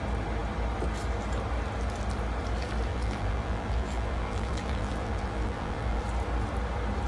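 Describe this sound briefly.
A small knife cutting and scraping raw chicken thigh meat off the bone on a plastic cutting board: soft wet squishes and scattered light clicks of the blade, over a steady low hum.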